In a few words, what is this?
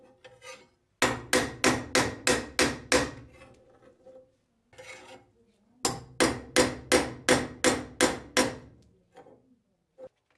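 hammer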